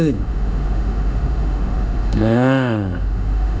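A man speaking Thai in short bursts, a single word, a pause, then a long drawn-out syllable, over a steady low rumble that runs under everything.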